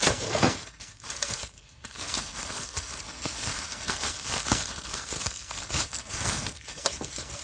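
Plastic bubble-wrap packaging crinkling and rustling as it is handled close to the microphone. Irregular crackles throughout, the loudest about half a second in.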